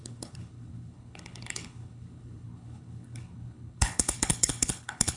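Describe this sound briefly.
Plastic Minions Happy Meal toy with an orange hard hat.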